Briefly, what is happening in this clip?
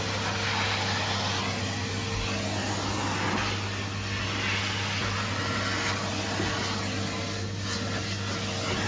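Numatic Henry Xtra cylinder vacuum cleaner running steadily, sucking through its soft dusting brush on the hose, with a few faint knocks against plastic.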